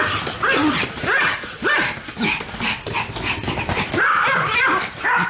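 Two Pomeranians barking together in a rapid run of short, high yaps, about two or three a second.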